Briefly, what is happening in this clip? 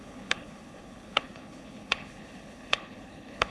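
Chef's knife slicing a peeled banana on a wooden cutting board.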